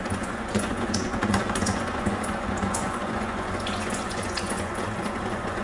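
CVT fluid trickling and dripping steadily from the exposed valve body of a Subaru Lineartronic transmission, with irregular sharp drip ticks.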